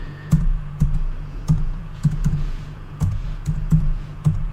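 Typing on a computer keyboard: about a dozen separate key clicks at an unhurried, uneven pace as numbers and commas are entered.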